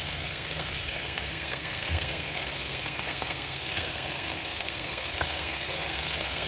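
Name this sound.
stir-fry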